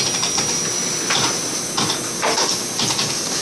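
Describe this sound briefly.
Typing on a computer keyboard.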